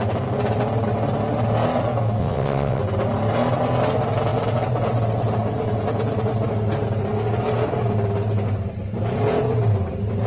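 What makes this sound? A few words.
motorcycle engine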